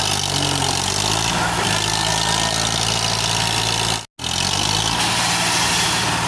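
Eicher tractor's diesel engine running steadily as it pulls a trailer through deep mud, its pitch dipping and rising briefly about half a second in. The sound cuts out completely for an instant just past halfway.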